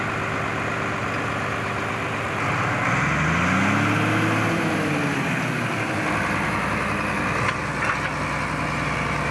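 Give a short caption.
Crawler bulldozer's diesel engine running steadily.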